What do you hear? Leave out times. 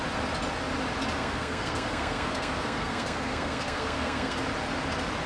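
A steady hum with a hiss over it, like a machine or fan running.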